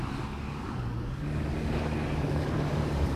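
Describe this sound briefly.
2024 Toyota Land Cruiser's 2.4-litre turbocharged four-cylinder hybrid engine running under load as the SUV drives over a dirt trail, with the crunch and rush of its tyres on loose dirt. It grows louder as it comes closer.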